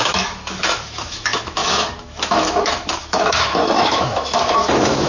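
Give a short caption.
Irregular metallic clattering and knocking from a metal LED-panel mounting frame and a support pole being handled and pressed against the ceiling.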